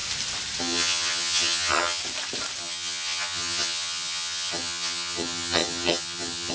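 Sliced shallots sizzling in hot oil in a stainless steel wok, with a wooden spatula scraping and knocking against the pan again and again as they are stirred.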